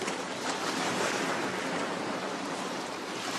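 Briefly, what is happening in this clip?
Waves washing onto a coral reef shore: a steady wash of surf.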